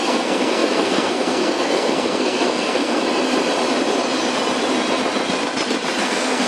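Freight train tank cars rolling past close by: a steady noise of steel wheels running on the rails, with faint high squealing tones from the wheels.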